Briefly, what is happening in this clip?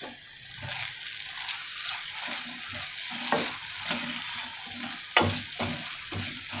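Onion-tomato masala sizzling and bubbling in a nonstick frying pan while a wooden spatula stirs it, scraping and tapping against the pan. It has been simmering covered until the tomatoes softened.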